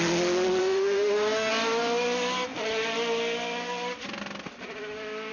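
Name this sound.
race car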